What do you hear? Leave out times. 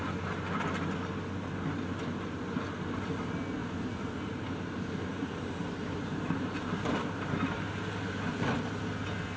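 Large hydraulic excavator's diesel engine running steadily under load, with scattered clanks and knocks from the bucket and digging.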